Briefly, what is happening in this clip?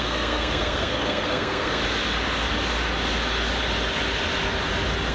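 A Boeing 777-200ER's twin Rolls-Royce Trent 895 turbofans running at taxi power as the jet rolls past: a steady jet rumble with a constant whine in it.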